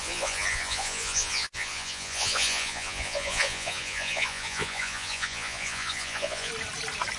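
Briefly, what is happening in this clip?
Shallow stream trickling over rocks and pebbles, a steady light babble of water.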